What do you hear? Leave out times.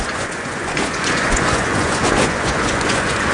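Wind noise on the microphone outdoors.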